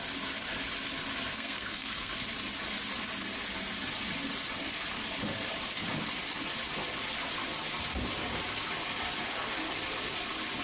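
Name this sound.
water tap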